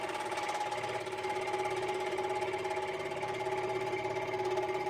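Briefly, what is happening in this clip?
Central Machinery 16-inch scroll saw running near full speed, its reciprocating blade cutting a curve in quarter-inch MDF.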